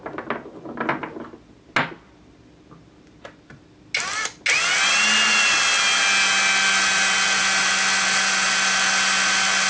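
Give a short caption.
Cordless drill with a thin twist bit, drilling into the metal end cap of an 18650 lithium-ion cell.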